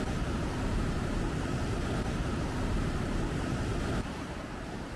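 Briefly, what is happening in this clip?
Ocean surf breaking and washing over rocky lava shoreline, a steady deep rush of water whose level jumps up or down abruptly several times.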